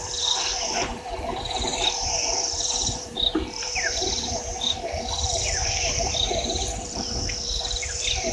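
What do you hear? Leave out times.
Evening bush chorus of insects chirping in fast, repeated pulses, with frogs calling lower down.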